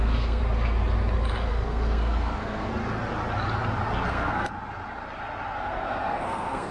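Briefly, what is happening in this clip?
A car's engine running at low speed as it is reversed into a parking space.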